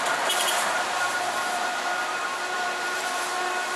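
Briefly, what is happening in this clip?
Rainy city street ambience: a steady hiss of rain and wet traffic.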